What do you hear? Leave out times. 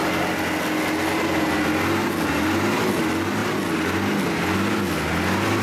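A Land Rover off-roader's engine running steadily, its revs wavering up and down.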